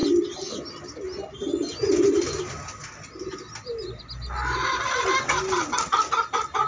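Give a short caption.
Domestic pigeon cooing softly and repeatedly in its nest while its squabs, reaching to its beak to be fed, give rapid pulsed squeaky begging calls in two longer bouts.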